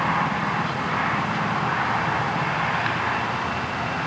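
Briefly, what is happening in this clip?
A steady engine-like drone with a rushing hiss over it, unchanging throughout.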